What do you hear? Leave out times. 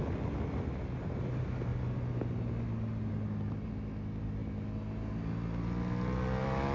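KTM 1290 Super Duke R's V-twin engine at full track speed over a rush of wind.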